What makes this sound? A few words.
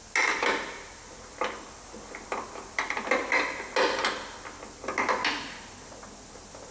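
clamp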